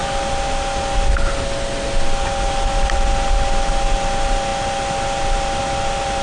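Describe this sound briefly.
A steady two-note electrical hum runs under a few small ticks of metal tweezers on a tiny surface-mount resistor and circuit board.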